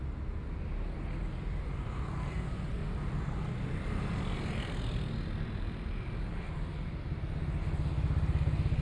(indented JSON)
{
  "title": "Zhongshan S. Rd., Taipei City - soundwalk",
  "date": "2013-10-15 11:25:00",
  "description": "walking in the street, There are protest marches distant sound, Traffic Noise, Binaural recordings, Sony PCM D50 + Soundman OKM II",
  "latitude": "25.04",
  "longitude": "121.52",
  "altitude": "11",
  "timezone": "Asia/Taipei"
}